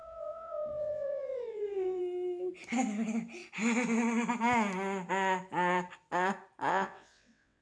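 A boy's voice making silly wordless noises: a long high whine that slides slowly downward for about three seconds, then a lower wavering hum with a shaky pitch, ending with two short sharp yelps.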